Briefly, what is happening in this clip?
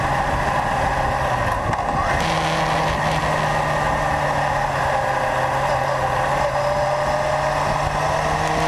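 Kawasaki Zephyr's air-cooled inline-four engine running on the move, its pitch rising and falling as the throttle opens and closes through the bends.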